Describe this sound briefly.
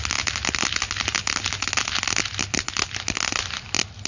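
Ground fountain firework spraying sparks with a steady hiss.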